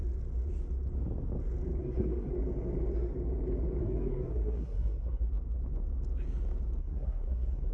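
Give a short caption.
Wind buffeting the microphone of a handlebar-mounted camera on a moving bicycle: a loud, steady low rumble.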